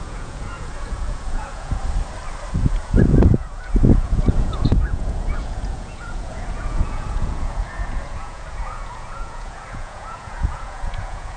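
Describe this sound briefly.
A pack of hounds baying faintly in the distance, while the trial dogs run.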